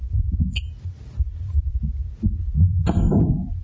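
Microphone handling noise: irregular low thumps and rumble, with a sharp click about three seconds in.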